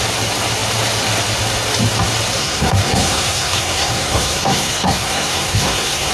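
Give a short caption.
Spinach sizzling steadily in a frying pan, with about half a dozen short knocks of a utensil against the pan as it is stirred.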